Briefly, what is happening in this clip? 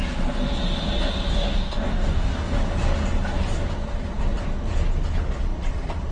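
Škoda Anitra 03T6 tram running on its track: a steady low rumble.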